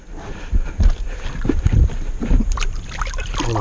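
Lake water sloshing against a metal boat hull, with a few low knocks, as a large musky is held in a landing net alongside the boat. A voice starts briefly near the end.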